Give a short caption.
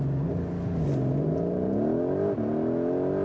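Porsche 911 Carrera GTS hybrid's flat-six engine accelerating hard through the gears, its pitch climbing and dropping back at each quick upshift.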